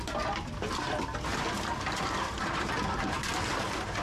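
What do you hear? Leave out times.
Aluminium drink cans clattering and clinking as they are picked out of wire carts and pushed into reverse vending machines, a continuous run of light metallic knocks over a steady low hum.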